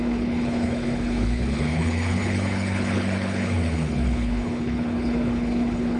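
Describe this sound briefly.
Mercedes W203 C220 CDI's electric radiator cooling fan (M4/7) running flat out with a loud, steady rush and hum.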